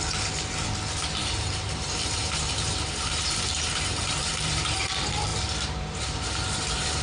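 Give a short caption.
Fishing reel being cranked to wind braided line onto its spool, a rapid run of small clicks.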